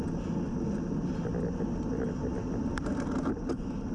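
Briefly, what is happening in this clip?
Steady rumble of wind buffeting a bicycle-mounted action camera's microphone, mixed with tyre noise on asphalt, as a road bike is ridden. A faint steady high whine runs above it.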